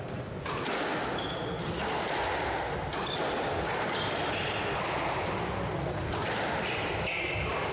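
Squash rally: the ball smacks sharply off rackets and walls every one to three seconds, with short high squeaks of shoes on the wooden court floor in between.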